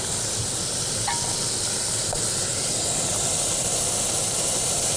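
Ham frying in oil in a pot on a backpacking stove: a steady sizzle, with two light clicks about one and two seconds in.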